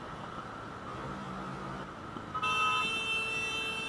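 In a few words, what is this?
vehicle horn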